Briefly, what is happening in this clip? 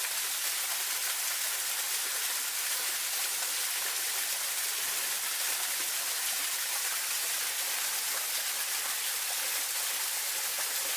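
Shallow forest stream running over stones: a steady, even rush of water.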